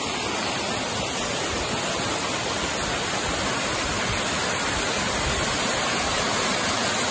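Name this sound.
stream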